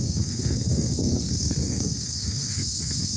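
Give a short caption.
Wind buffeting the microphone and tyre noise from a bicycle rolling along pavement, under a steady, high-pitched chorus of insects.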